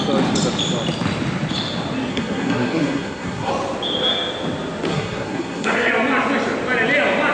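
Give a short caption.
Futsal ball being kicked and bouncing on a wooden sports-hall floor, in short scattered thuds.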